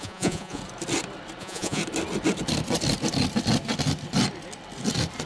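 A car being cut open with rescue tools: a hydraulic rescue cutter biting into the windshield pillar while the cracked laminated windshield glass and metal give way in a dense run of irregular cracks, crunches and snaps.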